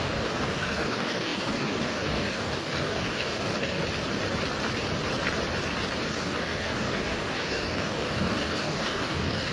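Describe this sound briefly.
Gentle rain falling steadily, an even hiss with faint scattered drop ticks.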